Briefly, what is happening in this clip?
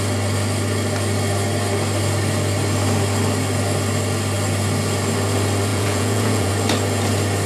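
Shimpo RK10 electric potter's wheel running steadily with a hum while wet hands smooth the spinning stoneware bowl.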